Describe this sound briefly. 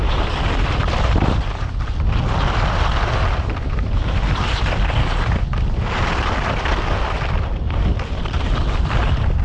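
Skis scraping and hissing over packed, chopped-up snow.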